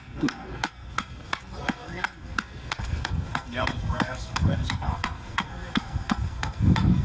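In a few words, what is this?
hatchet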